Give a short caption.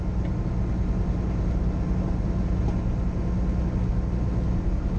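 Semi truck (2015 Kenworth T680) cruising at highway speed: a steady low engine drone and road noise heard inside the cab. Faint, indistinct voice-like sounds come and go over it.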